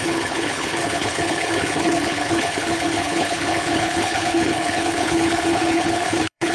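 Sewing machine running steadily at speed, stitching a dense satin fill while the fabric is guided by hand. The sound cuts out for an instant just after seven seconds.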